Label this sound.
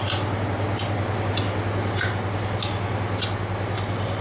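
dough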